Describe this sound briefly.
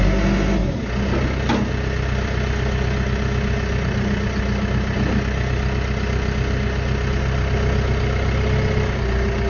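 2005 Case 580 Super M backhoe's four-cylinder diesel engine running steadily while the loader and backhoe are worked.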